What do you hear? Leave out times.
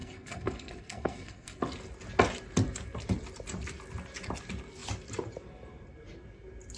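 Lemon halves twisted and squeezed on a glass citrus reamer: repeated small squishes, clicks of glass and juice dripping.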